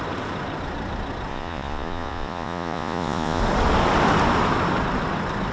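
A car driving past on the road, its tyre and engine noise swelling to a peak about four seconds in, then easing off a little.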